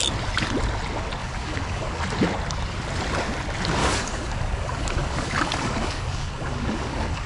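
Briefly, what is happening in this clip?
Steady wash of a shallow river running over a gravel riffle, with a low rumble underneath.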